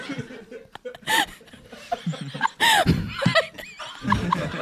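People laughing and chuckling in short bursts, loudest about three seconds in.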